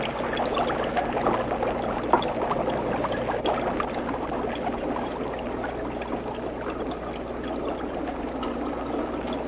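Liquid bubbling and gurgling steadily in laboratory glassware, a dense crackle of small pops that eases slightly in the second half, with one sharper pop about two and a half seconds in.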